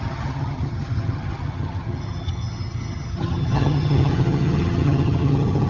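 2006 GMC Sierra's 4.3-litre V6 running through a Flowmaster Super 10 chambered muffler with a side-exit dual tip. It idles with a deep, low note, is revved up about three and a half seconds in, holds the higher revs for about two seconds, then drops back to idle near the end.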